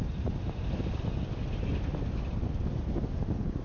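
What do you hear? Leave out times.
Off-road truck driving over a loose lava-rock trail: a loud, steady rumble with many small knocks and rattles, and wind buffeting the microphone.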